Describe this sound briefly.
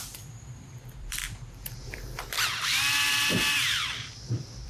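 Small cordless electric screwdriver running in four short bursts, each a whine that rises as the motor spins up, holds, and drops as it stops, with light clicks of handling in between; it is backing out screws.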